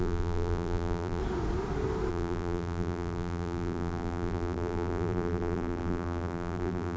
Scarborough UK - Scarborough Road Races 2017 ... 600s ...
Cock o' the North road races ... Oliver's Mount ... 600cc motorbike practice ...